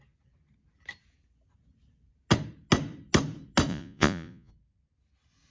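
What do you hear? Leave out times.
A mallet strikes a Galil rifle's bolt carrier handle over and over, driving the bolt forward toward battery while a new bolt is force-matched to set headspace. The blows come in runs: scattered strikes, some with a short metallic ring.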